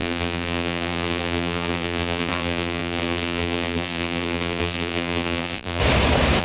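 Steady rushing outdoor noise with three short, sharp crackles in the second half, and a brief cut-out of all sound about five and a half seconds in.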